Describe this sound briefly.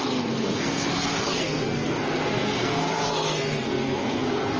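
Engines of small winged sprint cars racing on a paved short-track oval, several engine notes rising and falling again and again as the cars accelerate down the straights and lift for the turns.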